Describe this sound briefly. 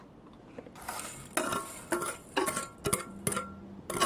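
Wire whisk clinking and scraping against a glass mixing bowl as eggs and sugar are beaten.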